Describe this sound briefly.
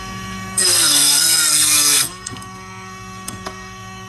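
Arrow saw motor running with a steady hum.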